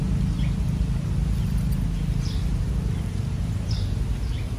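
Outdoor background: a steady low rumble with faint, short, falling high-pitched chirps repeating about every half second to a second.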